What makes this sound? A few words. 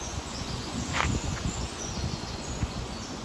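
wind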